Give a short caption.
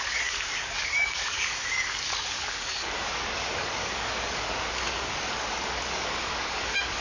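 Outdoor ambience: a steady rushing hiss.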